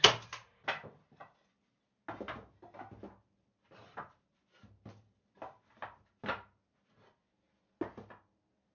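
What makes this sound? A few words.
wood knocks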